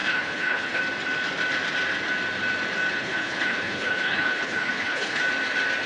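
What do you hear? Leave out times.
Grade-crossing warning bell ringing in a steady, even beat while a passenger train's bilevel cars roll past, gathering speed as the train pulls out.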